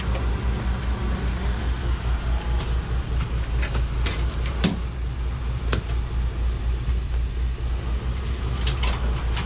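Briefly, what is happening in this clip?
Fishing boat's engine and deck machinery running steadily with a low, even pulse, with scattered sharp knocks and clicks from work on the deck.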